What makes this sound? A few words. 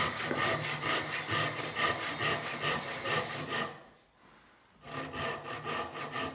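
hand saw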